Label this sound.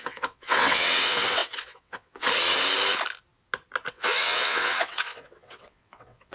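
cordless drill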